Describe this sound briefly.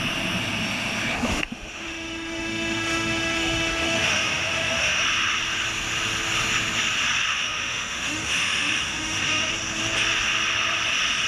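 Jet ski engine running at speed, its pitch rising and falling with the throttle, under a constant rush of wind and water spray.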